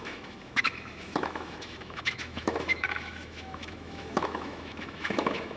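A tennis rally on a clay court: sharp racquet strikes on the ball about every one and a half seconds, with softer ball bounces and footfalls between them.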